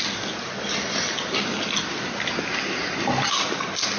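A person chewing a big bite of a tall burger, with soft, quiet crunches and mouth sounds and a louder cluster of crunching near the end.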